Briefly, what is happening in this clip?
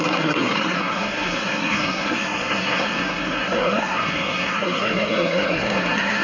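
Hallicrafters S-40-B shortwave receiver hissing with static as it is tuned across the 20-meter ham band. Whistling heterodyne tones slide up and down in pitch through the noise.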